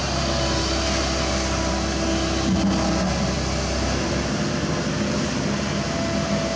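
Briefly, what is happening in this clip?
Komatsu PC195LC hydraulic excavator's diesel engine running steadily under load while the arm and bucket dig in a flooded, muddy pit.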